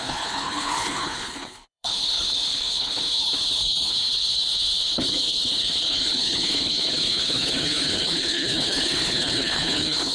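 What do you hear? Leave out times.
Steady high-pitched insect buzz, like cicadas or crickets in the woods.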